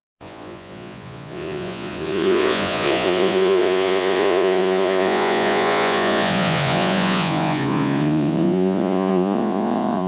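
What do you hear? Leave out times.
Rally cars driven flat out on a gravel stage, engines at high revs rising and falling repeatedly as the drivers shift and lift for corners.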